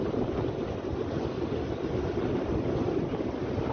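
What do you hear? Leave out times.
Freight train of open wagons loaded with coal rolling past at close range, a continuous rumble and rattle of wheels on rail.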